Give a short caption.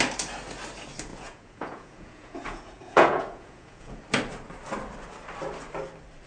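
Large cardboard computer box being handled and opened at the top: irregular rustling and scraping of cardboard with a few knocks.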